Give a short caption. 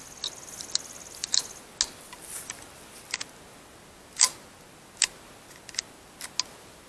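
Magazine and action of a .22 LR rifle being handled: a string of sharp, irregular metallic clicks.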